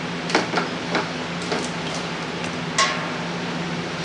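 Bung and airlock being worked out of the neck of a carboy of beer: a few light clicks and knocks, with a short squeak about three seconds in. A steady low hum runs underneath.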